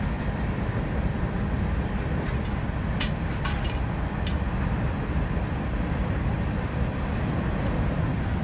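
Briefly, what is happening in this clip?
Strong wind buffeting the microphone over the steady rumble of a train passing on nearby tracks.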